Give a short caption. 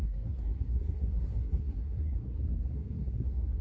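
Amtrak Acela train running, heard from aboard as a steady low rumble.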